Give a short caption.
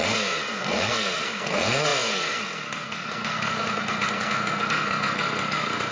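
Large chainsaw mounted in a chainsaw mill running at high revs.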